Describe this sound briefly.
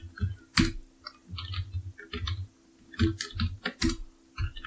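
Computer keyboard keystrokes in an irregular run of clicks, a few strokes much louder than the rest, as line breaks are deleted to join lines of code. A faint steady hum runs underneath.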